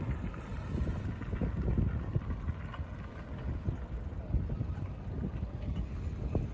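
Wind buffeting the microphone of a camera on a moving bicycle, a gusty low rumble, with city street traffic beneath it.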